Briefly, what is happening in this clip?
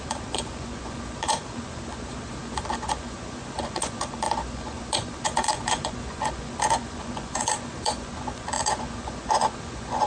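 A steel McCall 13/14 universal curette clicking and scraping against the plastic teeth of a typodont during hand scaling. The clicks are sharp and irregular, some single and some in quick clusters.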